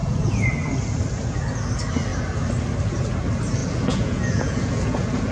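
Outdoor ambience: a low steady rumble with a few short, high chirps that fall in pitch, and one sharp click about three and a half seconds in.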